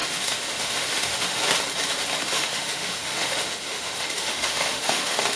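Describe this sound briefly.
Sparklers burning: a steady crackling hiss.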